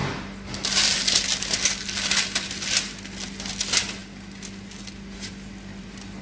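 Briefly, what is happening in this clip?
Crumble mixture scattered by hand onto parchment paper in a sheet pan: the paper rustles and crinkles and crumbs patter onto it, in two spells.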